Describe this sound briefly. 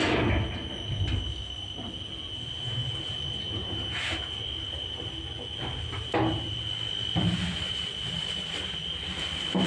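KMZ passenger lift (2007).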